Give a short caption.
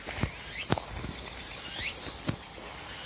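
Footsteps tramping through dense weeds, with leaves and stems brushing and snapping at irregular moments.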